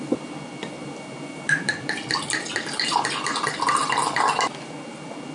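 Red wine poured from a glass bottle into a stemmed wine glass: about three seconds of rapid glugging and splashing that stops abruptly.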